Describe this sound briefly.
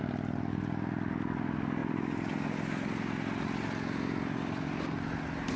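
Highway traffic passing close by.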